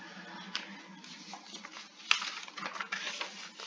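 A few scattered clicks from a computer mouse and keyboard over a steady low background hum.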